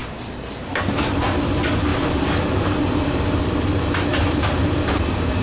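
A machine starts running about half a second in: a steady hum with a held low tone and scattered clicks and clatter.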